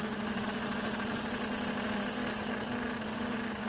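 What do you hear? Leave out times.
Quadcopter drone's electric motors and propellers whining steadily at one pitch with many overtones.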